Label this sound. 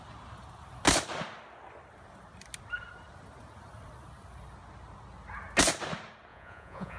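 revolver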